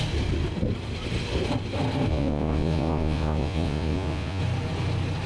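Engine and road noise of a moving vehicle, heard from on board as a steady low hum.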